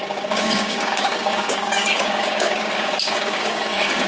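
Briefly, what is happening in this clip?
Dishes and cutlery clinking against a dishwasher's wire racks as it is loaded, with several sharp clinks over a steady background.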